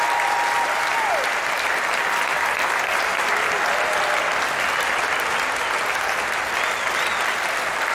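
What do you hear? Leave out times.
Crowd applauding and cheering.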